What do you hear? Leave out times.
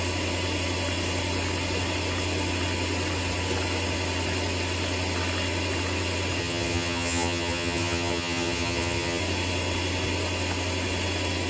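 Kärcher K3 Power Control electric pressure washer running steadily with a low hum, spraying water through its wash brush attachment.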